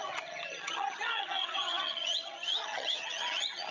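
White-rumped shamas (murai batu) singing hard in a contest, a dense run of quick varied whistles and trills from several caged birds at once, over the chatter of a crowd.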